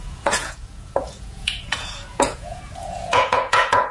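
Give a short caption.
Heavy cleaver mincing raw beef for larb on a thick round wooden chopping block: a few scattered chops.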